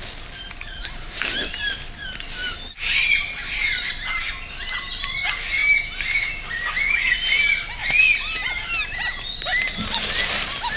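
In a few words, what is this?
capuchin monkey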